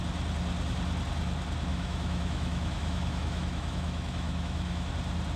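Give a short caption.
Claas Jaguar self-propelled forage harvester engines running steadily, in several cut-together shots.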